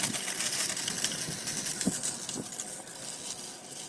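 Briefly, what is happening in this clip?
Xooter kick scooter's small wheels rolling over pavement.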